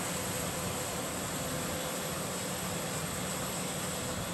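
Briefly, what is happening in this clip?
A Claas Jaguar 950 forage harvester runs steadily while chopping maize. Its machine drone carries a constant high whine.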